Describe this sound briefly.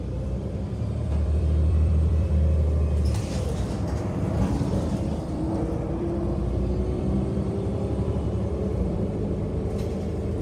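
Transit bus interior under way: steady engine and road noise.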